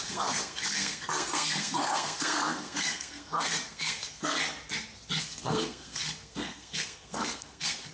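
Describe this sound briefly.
A puppy growling and barking in short irregular bursts while playing.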